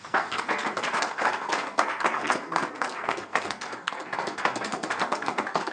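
A small group of people clapping, starting about half a second in.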